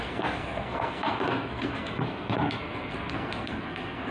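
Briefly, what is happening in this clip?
A cardboard shipping box being handled and worked open with scissors: scattered taps, knocks and scrapes of the metal scissors and the cardboard.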